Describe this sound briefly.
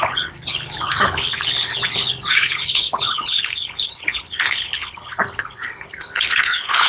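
Domestic ducks dabbling in shallow water, their bills sifting and slurping through the surface with a constant irregular patter of small splashes and drips.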